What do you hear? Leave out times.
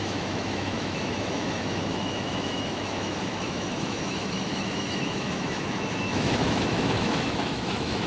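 Onion-handling conveyors running: a steady mechanical rattle of belts and rollers carrying onions, with the onions tumbling along.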